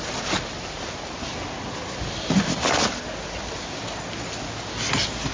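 Fabric bags and camping gear being handled and stowed in the back of a van: rustling with two short bursts of knocks and scuffs, about three seconds in and near the end.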